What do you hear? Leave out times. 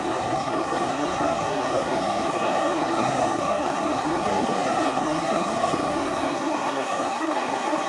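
Timberpro TF840B forwarder's diesel engine running under load with a steady hum and whine while its hydraulic crane works, lifting and loading logs.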